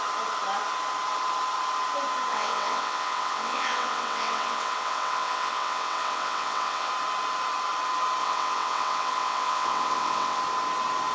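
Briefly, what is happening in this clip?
Hair dryer running steadily, a constant high whine over the rush of blown air.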